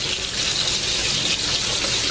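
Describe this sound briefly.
Boneless pork steaks sizzling steadily in a frying pan as they brown.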